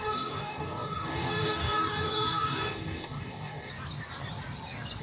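Distant diesel locomotive air horn sounding one held multi-note chord for about three seconds, then stopping, with faint bird chirps throughout.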